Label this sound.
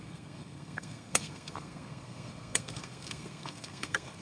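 scissors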